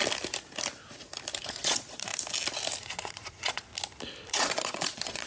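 Cellophane wrapper of a trading-card cello pack crinkling and being torn open in gloved hands, a run of sharp crackles with a louder burst of tearing about four and a half seconds in.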